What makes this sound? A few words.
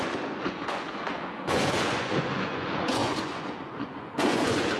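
fireworks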